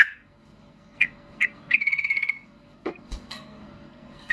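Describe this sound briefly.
Yellow-vented bulbul singing loudly and repeatedly.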